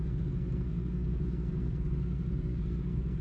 Sound effects > Other mechanisms, engines, machines
clip prätkä (15)
Motorcycle, Supersport, Ducati